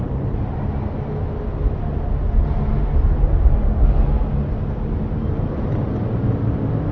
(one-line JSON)
{"title": "MAMAC Rooftop, Place Yves Klein, Nice, France - MAMAC rooftop", "date": "2014-05-09 14:11:00", "description": "Recording taken from the rooftop of the Contemporary Art Museum in Nice. You can hear sounds of traffic and skateboarders below.", "latitude": "43.70", "longitude": "7.28", "altitude": "23", "timezone": "Europe/Paris"}